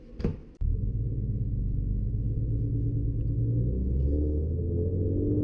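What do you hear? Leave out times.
Things being moved around in a storage cabinet: scattered clicks, knocks and light clinks of cans and containers.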